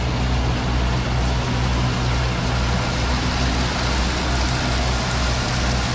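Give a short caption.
Case 830 tractor engine running steadily under load, driving a Gehl Hi-Throw forage blower, with the rush of the blower fan as chopped corn silage is blown up the pipe into the silo.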